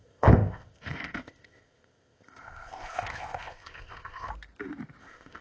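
Water poured from a bottle into a small cooking pot on a gas-canister backpacking stove, gurgling for about two seconds. A sharp knock and a few clicks come first, about half a second in.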